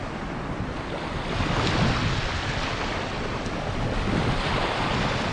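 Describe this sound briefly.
Small ocean waves breaking and washing up a sandy beach.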